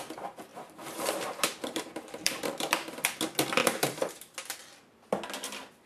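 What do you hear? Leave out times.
Cordless electric screwdriver whirring in several short runs, its pitch sliding down as each run stops, backing out the screen-bezel screws of an Acer Extensa 4620 laptop.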